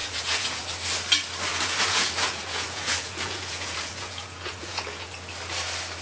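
Close-miked eating sounds: chewing, and hands pulling meat and crispy skin off a whole roast pig (lechon), with many small irregular crackles and clicks. A steady low hum runs underneath.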